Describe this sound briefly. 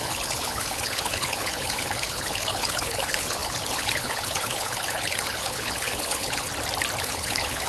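Shallow stream running over pebbles and small snags of twigs and leaves: a steady trickling rush of water.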